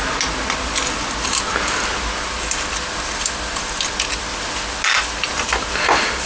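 Screwdriver working the small screws out around the edge of a metal ignition trigger housing: faint scattered clicks and scrapes of tool on screw and casing, with a sharper click about four and a half seconds in and another about a second later.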